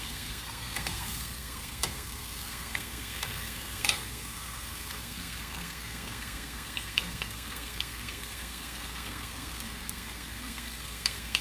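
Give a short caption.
Sliced zucchini sizzling in a frying pan as it is stir-fried and turned with two wooden spatulas, with scattered sharp clacks of the wooden spatulas against the pan.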